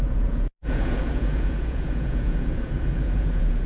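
Steady low rumble of a Mazda Roadster RF on the move: engine, tyre and wind noise. A split-second dropout to silence just under a second in, where the recording is cut, and a faint steady whine rides on the rumble after it.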